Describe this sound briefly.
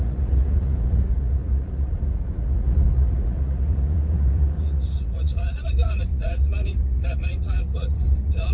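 Steady low rumble of a car driving along a road, heard from inside the cabin.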